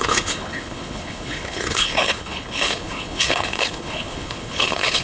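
Carving knife slicing shavings from a green walnut ladle: about half a dozen short scraping cuts with brief pauses between them, and a sharp click on one cut about two seconds in.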